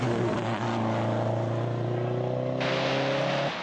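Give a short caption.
Subaru Impreza WRX STi rally car's turbocharged flat-four engine revving hard under acceleration, its pitch climbing.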